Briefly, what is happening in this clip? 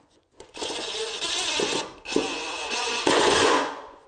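Cordless impact driver driving pocket-hole screws to join boards: three bursts of rapid hammering rattle.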